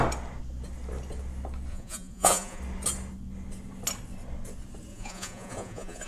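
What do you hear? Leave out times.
Ceramic slow-cooker insert, glass jar and metal canning funnel clinking and knocking as they are handled and set down, with a stretch of soft rustling.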